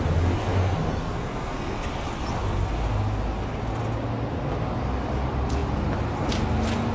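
Subaru Legacy B4 2.0i's flat-four boxer engine idling steadily, heard at the exhaust tailpipe as a low, even hum. A few light clicks, likely footsteps, come near the end.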